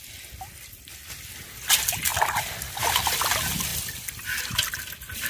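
Water trickling and dripping out of a mesh net trap as it is lifted and handled in river water, with light sloshing; it starts about one and a half seconds in after a quieter opening.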